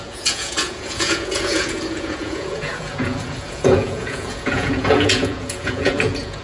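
Small metal clicks, taps and rattles as a cryovial cane is lowered into the neck of a liquid-nitrogen storage dewar and pressed into place, with a louder knock about three and a half seconds in.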